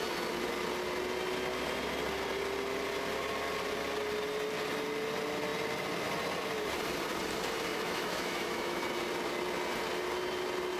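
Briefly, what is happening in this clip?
The engine and drivetrain of a Jelcz L100 bus, heard from inside the passenger cabin while the bus drives.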